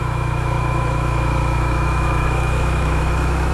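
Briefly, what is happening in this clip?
Motorcycle engine running steadily as the bike rides along.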